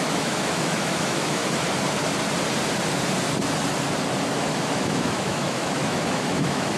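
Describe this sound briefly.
A cruise ship's wake rushing and churning steadily behind the stern, stirred up by the propellers.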